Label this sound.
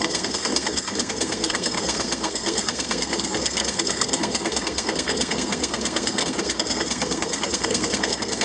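steam traction engine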